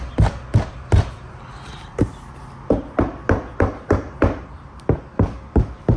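Repeated knocking on a car's trunk panel, about three sharp knocks a second. A break of about a second and a half near the start holds one weaker knock.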